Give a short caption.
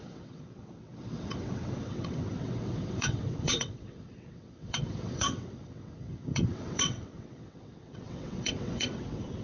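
Ball-peen hammer striking a metal drift held against a crane's rear wheel-hub inner seal.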